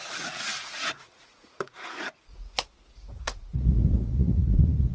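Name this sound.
trowel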